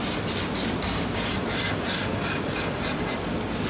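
Felt-tip marker drawing on paper: faint, quick scratchy strokes, about four a second, as short zigzag lines are inked back and forth.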